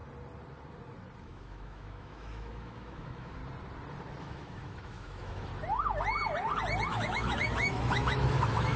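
Scania trucks' diesel engines rumble louder as they approach. About six seconds in, a loud siren-style horn starts, wailing rapidly up and down about four times a second, then breaks into quicker choppy notes.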